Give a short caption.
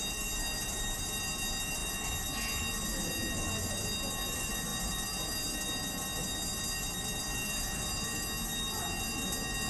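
Council chamber division bells ringing without a break, the signal calling councillors to take their places for a recorded vote.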